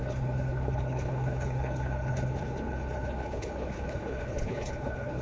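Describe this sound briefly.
Kubota BX subcompact tractor's diesel engine running steadily while it drives a rear-mounted PTO rotary tiller, with a thin high whine over the engine note.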